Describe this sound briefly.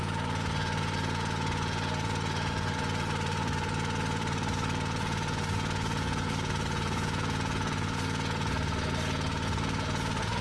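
Kohler 6.5 hp single-cylinder engine of a 27-ton log splitter running steadily, its note shifting slightly now and then as the splitter's ram is cycled to purge air from freshly changed hydraulic fluid.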